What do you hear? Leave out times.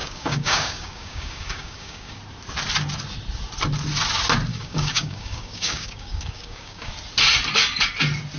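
Protective plastic film being peeled off a clear plastic awning sheet: crackling, rustling bursts that come and go in several spells.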